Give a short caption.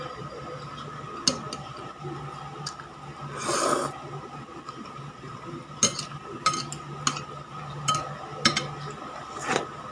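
Eating noises.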